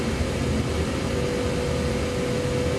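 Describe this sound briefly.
Electric train heard from inside the driver's cab while running: a steady rumble with a drawn-out whine that rises slightly in pitch, and a few faint clicks.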